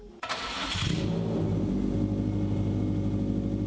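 The all-wheel-drive Miata's turbocharged engine is started cold: a short burst of cranking, then it catches about a second in and settles into a steady idle.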